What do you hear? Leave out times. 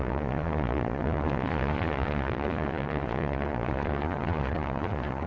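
Steady rush of wind buffeting the microphone aboard a speedboat under way, with the boat's motor and the water against its hull mixed in underneath.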